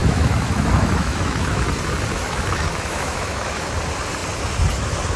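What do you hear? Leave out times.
Wind buffeting the microphone in gusts, over a steady rush of sea surf.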